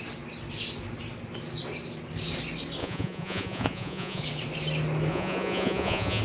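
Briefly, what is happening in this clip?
Birds chirping over and over in the background.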